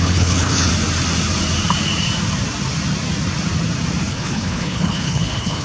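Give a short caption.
Steady outdoor background rumble and hiss, like a motor vehicle running nearby.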